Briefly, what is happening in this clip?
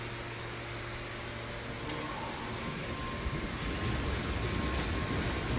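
Steady low mechanical hum of pool-hall machinery, like a ventilation fan or pump, echoing in a tiled indoor pool room.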